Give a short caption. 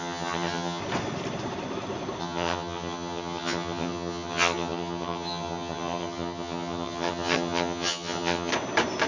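APACK automatic batter-depositing and baking machine running.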